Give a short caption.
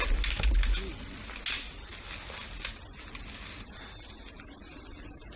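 Bamboo kendo shinai clacking against each other and on armour.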